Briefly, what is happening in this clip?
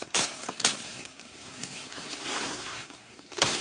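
Plant stems and leaves being broken and cut in undergrowth.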